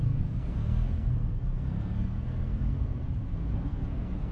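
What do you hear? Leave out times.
Street traffic heard over a steady low rumble.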